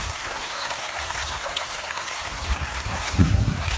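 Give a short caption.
A crowded school of tilapia feeding at the pond surface, with many small splashes and slaps making a continuous crackling patter of water.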